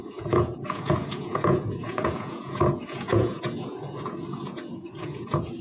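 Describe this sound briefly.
Paper towel rubbing around the inside of a plastic gelatin mold as it is oiled, with many light clacks and knocks of the plastic being handled and turned.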